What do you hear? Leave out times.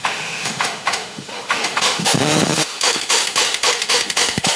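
Cordless impact wrench hammering bolts home on a loader wheel hub, in bursts of rapid strikes with short pauses between.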